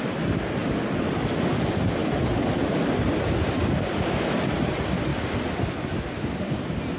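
Ocean surf washing onto the beach, a steady rush, with wind buffeting the microphone.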